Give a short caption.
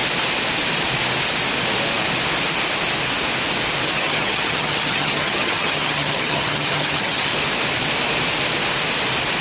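A heavy rain downpour, a steady, even hiss.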